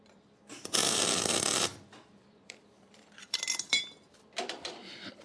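A welding arc tacking 6 mm steel plate for about a second, with the welder turned up to its maximum output. Then a few sharp metallic clinks and knocks.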